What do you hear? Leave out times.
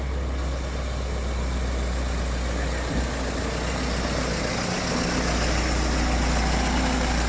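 Engine of a vintage flatbed truck running as it drives up the street toward the microphone, a low steady rumble that grows louder as it nears.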